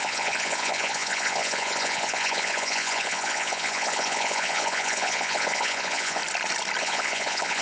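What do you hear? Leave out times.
Small creek running: a steady, even rush of flowing water dotted with many small splashes.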